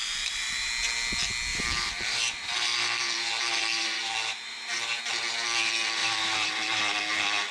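Dremel rotary tool spinning up and grinding into the plastic of a hard-hat ear-muff cup, opening a notch for a headset mic wire. A steady high whine that rises in pitch as it spins up at the start and stops at the end.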